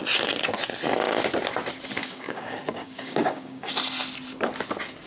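Pages of a glossy hardcover mediabook booklet being turned by hand: a soft paper swish, then a louder one about a second in, followed by a few light taps and paper rustles.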